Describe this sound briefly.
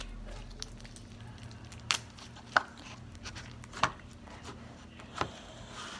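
Slime being handled, pulled apart and pressed into a plastic container by hand: scattered sticky crackles and pops.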